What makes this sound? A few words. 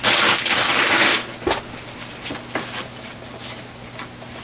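plastic packaging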